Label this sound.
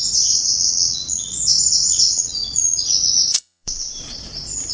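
bird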